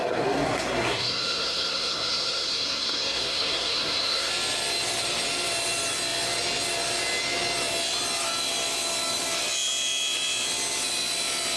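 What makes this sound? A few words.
table saw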